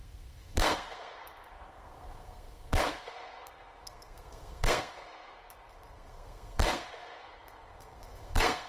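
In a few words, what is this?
pistol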